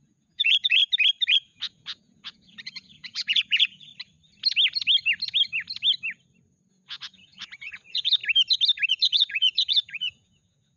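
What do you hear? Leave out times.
Sooty-headed bulbul singing.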